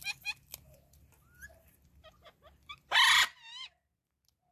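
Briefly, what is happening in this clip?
Blue-and-gold macaw calling.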